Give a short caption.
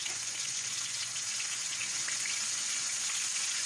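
Spice-paste-coated eggplant slices shallow-frying in hot oil, a steady sizzle with small crackles.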